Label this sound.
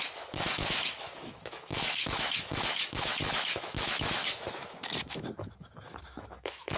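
pistol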